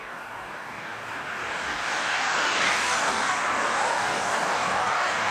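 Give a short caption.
Road traffic passing close by.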